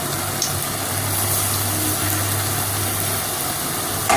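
Gram-flour (besan) pakoras frying in oil in a wok with a faint, steady sizzle over a low hum. A single sharp knock comes near the end, the spoon striking the pan as more batter is dropped in.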